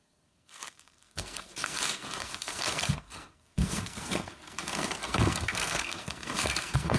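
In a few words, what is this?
plastic bag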